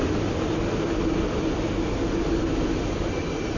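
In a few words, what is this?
passenger train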